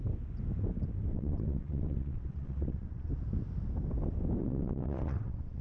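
Strong gusting wind buffeting the camera's microphone: a loud, low rumble that rises and falls with the gusts.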